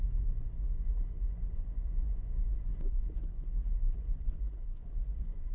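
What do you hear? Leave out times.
Low, steady rumble of a Suzuki 4x4 driving slowly over a rough, wet stony track, heard from inside the cab.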